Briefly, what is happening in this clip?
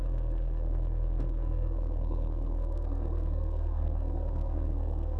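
Jaguar F-Type V8S's supercharged 5.0-litre V8 heard at the tailpipes with the active exhaust valves open.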